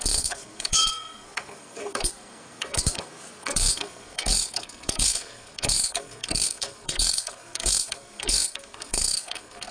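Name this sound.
ratchet wrench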